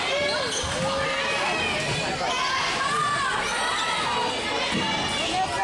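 Girls' voices shouting and cheering across a volleyball rally in a gym, with the smack of the volleyball being hit about a second in and again near five seconds.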